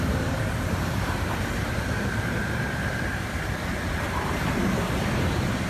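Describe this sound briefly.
Hyundai Verna's 1.6 CRDi diesel engine idling steadily, freshly back together after head gasket work.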